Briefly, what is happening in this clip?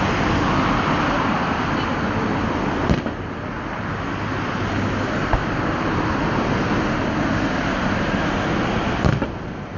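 Fireworks shells bursting in the sky.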